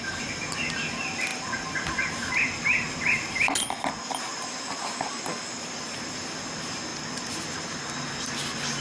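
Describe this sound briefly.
Small Facom ratchet handle worked by hand.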